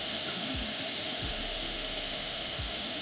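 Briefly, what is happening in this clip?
Kitchen sink faucet running steadily, its stream splashing into the sink and over hands and dreadlocks held under it.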